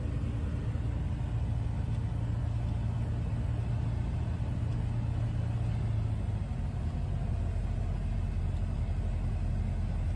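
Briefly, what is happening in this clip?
Light aircraft's piston engine and propeller heard from the cockpit, running steadily at climb power just after takeoff.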